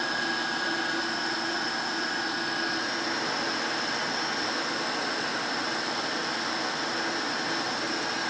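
KitchenAid stand mixer with its wire whisk attachment running steadily, a constant motor whine, whipping hot Italian meringue (egg whites with cooked sugar syrup) until it cools.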